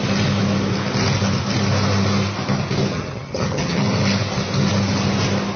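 Electrical short circuit arcing at a burning cable: a loud, steady buzzing roar with a low hum. It fades briefly about halfway through, then comes back abruptly.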